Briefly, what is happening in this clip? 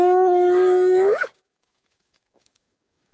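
Spotted hyena calling.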